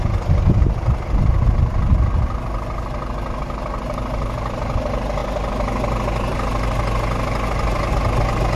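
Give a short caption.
A Scania R450's 13-litre straight-six diesel idling steadily.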